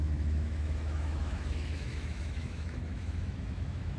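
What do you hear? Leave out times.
Steady road traffic on a wet avenue.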